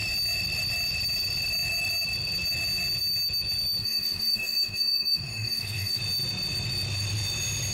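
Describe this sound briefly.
Freight cars rolling around a tight curve, their wheel flanges squealing against the rails in several high, steady pitches over a low rumble of the train.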